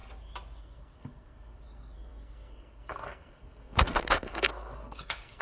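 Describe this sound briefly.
Handling noise while a fish is fought on rod and reel from a boat.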